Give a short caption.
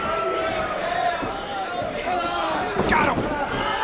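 A wrestling arena crowd shouting and yelling.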